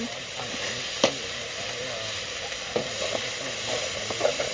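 Dubia cockroaches sizzling in a metal pot over a wood fire, with a steady hiss. Scattered clicks and scrapes come as they are stirred with a stick, and a sharp knock about a second in is the loudest sound.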